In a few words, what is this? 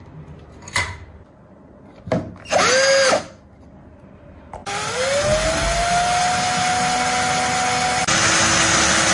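electric drill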